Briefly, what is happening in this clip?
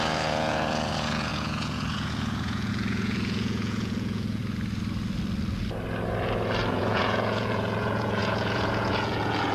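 A radial-engined propeller fighter flying low past.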